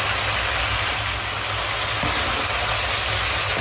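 Chicken, bamboo shoots and potatoes sizzling steadily in a wok, with a couple of faint clicks about two seconds in and near the end.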